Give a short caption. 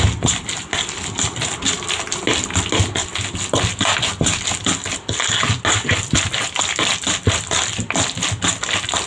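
Metal fork stirring grated zucchini and carrot with flour in a bowl: rapid, irregular clicks and scrapes of the fork against the bowl.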